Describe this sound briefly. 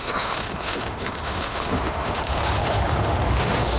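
Aluminium foil crinkling and rustling as the sides of a large foil food packet are rolled in and pressed down by hand.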